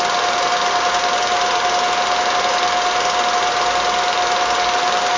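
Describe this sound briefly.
Film projector running: a steady mechanical whirr with a constant high whine.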